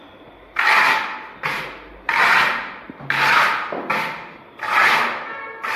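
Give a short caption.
Plastic float scraping across a wet rustic texture coat on a wall, in repeated rubbing strokes that form the texture's grain.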